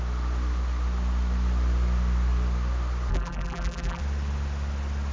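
Electric stand fan running at speed, first with a three-blade rotor: a steady low hum under rushing air noise. About three seconds in, it cuts to the same fan with a four-blade rotor, and the hum steps up to a higher pitch; more blades give a higher-pitched fan sound.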